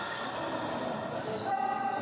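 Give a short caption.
Badminton hall sounds: a few sharp knocks of racket strikes on a shuttlecock, echoing in a large hall, with players' voices talking and calling.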